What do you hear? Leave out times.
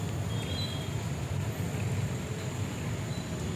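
Steady low rumble of a passenger train drawing away, its rear pushed by banking electric locomotives, with a few short bird chirps.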